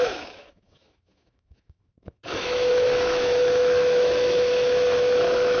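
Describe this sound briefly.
Electric jigsaw cutting a curve through a sheet of cardboard.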